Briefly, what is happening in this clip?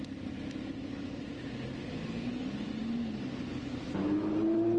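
Lamborghini Huracán Spyder's V10 engine accelerating hard along the street.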